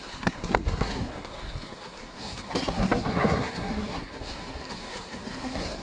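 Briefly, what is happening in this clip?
Specialized Turbo Levo electric mountain bike rolling down a dry, leaf-strewn dirt trail: tyres crunching over leaves and dirt, with the bike clattering and knocking over bumps and wind buffeting the microphone.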